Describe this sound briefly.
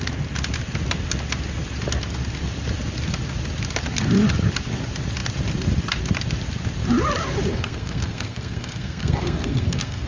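Campfire crackling faintly, with many irregular sharp snaps. Faint voices come and go in the background.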